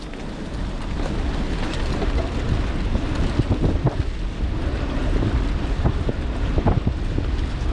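Wind buffeting an action camera's microphone as a gravel bike rolls along a dirt forest trail, with a steady rumble of tyre and wind noise, growing louder about half a second in. Scattered short knocks and rattles come from the bike going over bumps.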